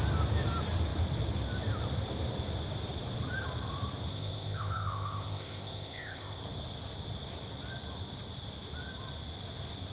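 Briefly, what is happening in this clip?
Outdoor ambience: many short bird chirps scattered over a steady high hum.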